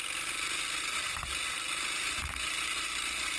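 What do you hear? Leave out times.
Go-kart engine running at racing speed, heard from the kart itself, its pitch rising and falling through the corners, with heavy buffeting and frequent knocks on the microphone.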